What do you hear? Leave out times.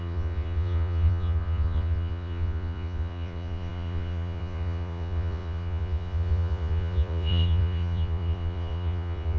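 Outdoor ambience dominated by a low, unsteady wind rumble on the microphone, with a few faint, scattered bird calls.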